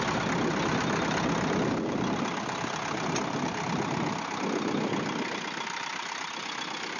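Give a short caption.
Vintage Massey Ferguson tractor's engine running as it pulls a mounted plough through stubble.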